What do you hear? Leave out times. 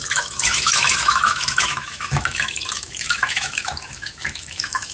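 Hawthorn blossom infusion poured from a glass bowl through a plastic mesh sieve into a glass jug.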